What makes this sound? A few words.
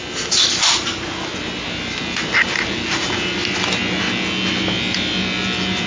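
knocks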